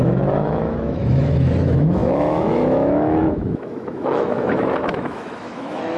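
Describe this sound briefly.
Muscle car engines rumbling and revving, one climbing in pitch as it accelerates.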